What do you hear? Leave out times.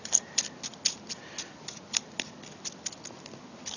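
Charred birch bark remains being scraped and pushed across a flat stone: an irregular run of dry scratches and ticks.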